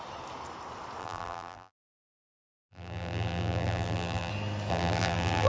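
An even rushing noise, then the sound cuts out completely for about a second; after it a steady low motor-like hum runs, and near the end a child gives a short, loud shout as he comes up out of the water.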